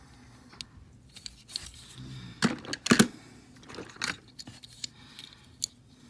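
Handling of small die-cast toy cars: scattered clicks, taps and scrapes of metal and plastic against fingers and a hard surface, with a few louder clacks about three seconds in.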